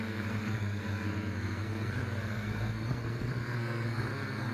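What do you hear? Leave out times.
Small quadcopter's motors and propellers buzzing, heard from its own onboard camera, the pitch rising and falling as the throttle changes.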